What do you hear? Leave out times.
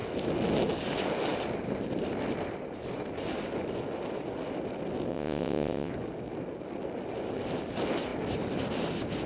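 Snowboard sliding and carving over snow, a continuous rushing scrape mixed with wind buffeting the microphone.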